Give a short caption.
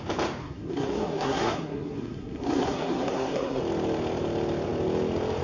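Honda CRF pit bike's small single-cylinder four-stroke engine, fitted with a Yoshimura exhaust, running and being revved up and down.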